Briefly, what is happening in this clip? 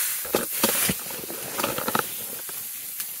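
Light taps, clicks and knocks of hands and a fork placing food onto a wooden plank.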